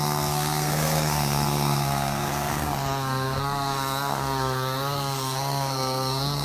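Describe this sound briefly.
Chainsaw running while cutting up a fallen tree.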